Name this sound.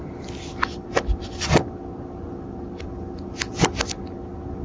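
knife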